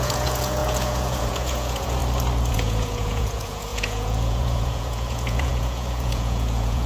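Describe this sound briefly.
Vermeer S725 mini skid steer running steadily, its engine pitch dipping and recovering a few times, with scattered sharp cracks of branches and brush snapping under the machine.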